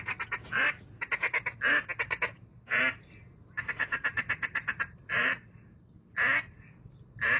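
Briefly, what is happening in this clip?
Duck calling: a fast chattering run of calls.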